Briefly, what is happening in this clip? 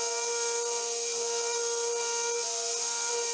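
Spindle of a home-built CNC mill running with a steady high whine as a 4 mm end mill cuts a small metal wheel rim, over a steady hiss from the coolant spray nozzle.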